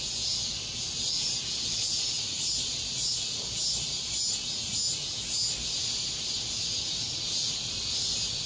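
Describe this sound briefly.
Cicadas singing in a steady, high-pitched, densely pulsing chorus.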